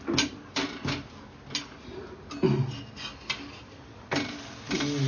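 Steel spatula clicking and scraping against a flat iron tawa griddle as a sandwich is pressed and turned, a string of sharp separate clinks.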